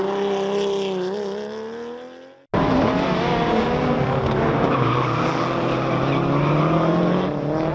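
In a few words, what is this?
rally car engine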